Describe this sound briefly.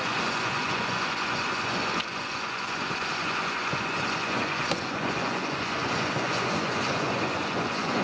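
A heavy engine running at a steady speed.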